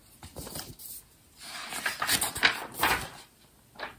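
Pages of a paper picture book being turned and handled, a soft rustle of paper about half a second in and again, louder, from about a second and a half to three and a half seconds in.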